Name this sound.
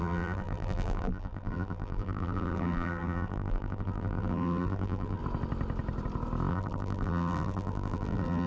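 engine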